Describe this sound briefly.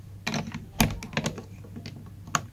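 Plastic LEGO bricks being handled and pressed together: rustling and scraping with several sharp clicks as pieces snap into place on the model.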